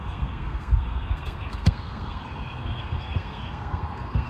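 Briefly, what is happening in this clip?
Birds chirping in repeated short trills over a low, uneven rumble.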